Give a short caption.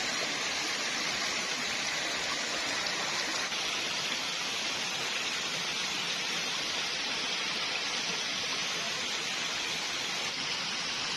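Steady rushing of white water: a rocky stream's rapids below a tall waterfall, an even, continuous hiss of water over boulders.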